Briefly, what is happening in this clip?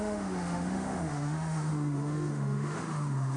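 Jeep Wrangler engine revved hard and held high as it drives through a muddy ditch.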